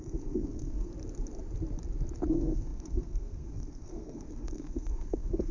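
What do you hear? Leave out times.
Underwater reef ambience heard through a submerged camera: a steady low rumbling wash of water with a fine, continuous crackle of clicks above it.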